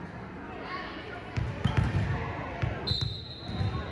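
Indoor volleyball gym between rallies: voices chattering and a ball bouncing on the hardwood floor a few times, then a referee's whistle blown about three seconds in and held for about a second, the signal to serve.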